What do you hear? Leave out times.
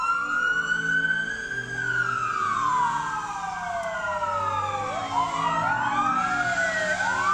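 Fire apparatus sirens wailing, rising and falling in long sweeps.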